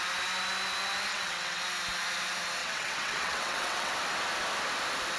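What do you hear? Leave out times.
Quanum Follow Me quadcopter's electric motors and propellers whirring steadily, heard close up from its onboard camera, with wind hiss. The motor pitch drifts up and down as the quadcopter changes speed.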